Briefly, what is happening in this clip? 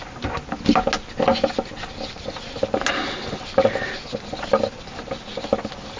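Screwdriver turning screws out of a 12 V water pump's plastic casing: irregular small clicks, knocks and scrapes of metal on plastic.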